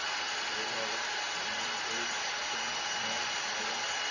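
Handheld electric drill running steadily, an HSS twist drill bit cutting into a metal plate, with a constant high-pitched motor whine over the steady cutting noise.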